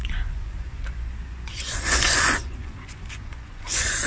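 Instant noodles being slurped from a fork, two slurps: a longer one about two seconds in and a shorter one about four seconds in.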